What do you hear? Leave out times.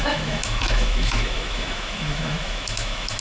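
Sparse, faint clicks of typing on a computer keyboard, a few at a time, over a low steady hum.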